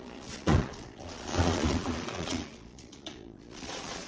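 A cardboard box being put into an open refrigerator: a knock under a second in, then about a second of handling and shuffling noise, quieter near the end.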